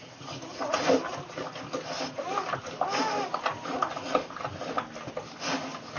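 Newborn Saint Bernard puppies giving short, arching cries a few times, with wet licking and rustling as the mother cleans them.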